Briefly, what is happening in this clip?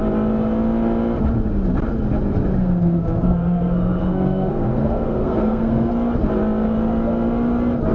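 Citroën Saxo rally car's four-cylinder engine heard from inside the cockpit at full stage pace, loud and continuous. Its pitch climbs under acceleration and drops at gear changes and lifts, over and over, as the car drives the stage.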